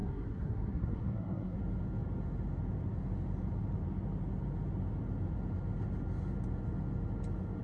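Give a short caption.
Steady low cabin drone of an Airbus A321 on its approach to landing, heard from a window seat over the wing: engine and airflow noise with a faint steady hum in it.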